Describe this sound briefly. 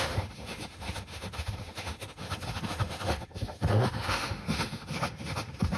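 Rustling and small clicks of a gloved hand working at the screws of the plastic lower trim panel under a VW Golf 5's glovebox.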